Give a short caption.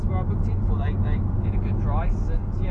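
Steady low drone of a Mk7 Volkswagen Golf R's turbocharged four-cylinder engine and road noise, heard inside the cabin while driving, under a man's talking.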